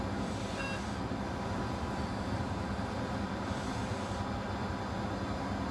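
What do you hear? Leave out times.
Diesel railcar of Czech Railways class 854 running steadily while the train moves along the track, heard from the driver's cab.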